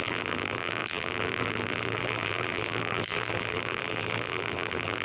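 Metal spoon clinking and scraping against a small steel bowl a few times, the loudest click near three seconds in, over a steady background hiss.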